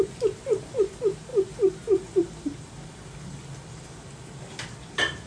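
A kitten eating small raw fish makes a quick run of about ten short sounds, each falling in pitch, at roughly four a second for about two and a half seconds. A single sharp click comes near the end.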